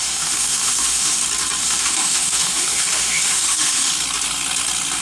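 Mechanical demining machine's engine running steadily as it crawls across the field, with frequent irregular crackles and ticks laid over it from about a second in.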